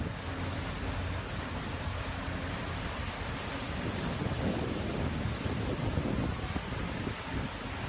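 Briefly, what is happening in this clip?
The Taima Star ferry's engines running, a steady low hum under the rush of water churned up at the stern. Wind buffets the microphone.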